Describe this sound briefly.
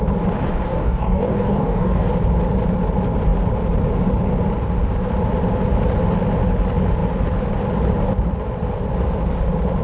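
Steady rush of wind and tyre noise from a fast descent down a mountain road, picked up by a camera mounted low on the moving vehicle.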